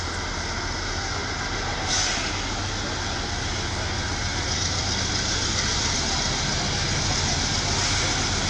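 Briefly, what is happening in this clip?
Diesel-electric freight locomotives rumbling past, the engine drone slowly growing louder, with steel wheels rolling on the rails.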